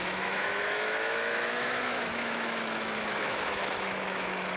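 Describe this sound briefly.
Sport motorcycle engine at speed on a race track, heard from an onboard camera under heavy wind rush.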